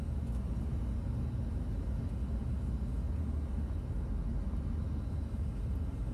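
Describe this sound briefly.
Cabin noise inside a Boeing 717 landing: the steady low rumble of its two rear-mounted turbofan engines and the airflow, carrying on as the jet comes down and rolls along the runway.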